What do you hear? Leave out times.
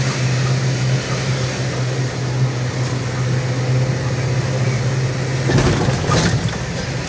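Engine of a heavy vehicle running steadily, heard from inside its cab while driving.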